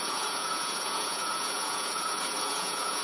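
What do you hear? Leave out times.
Vertical lathe turning the outside of a cast iron pulley blank: the machine runs steadily, with the cutting tool's high, steady whine over a mechanical drone.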